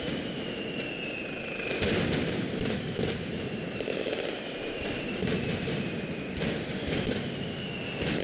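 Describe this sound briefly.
Mascletà firecracker barrage.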